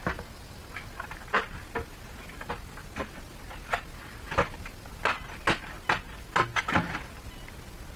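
A string of irregular light knocks and clicks, about fifteen, coming closest together and loudest between about four and a half and seven seconds in.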